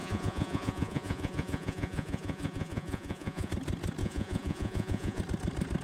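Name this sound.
diesel engine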